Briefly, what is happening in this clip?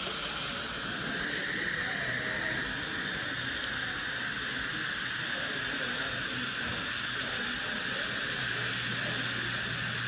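Dental high-volume suction hissing steadily as it draws the laser plume away from the gum during diode-laser tissue removal.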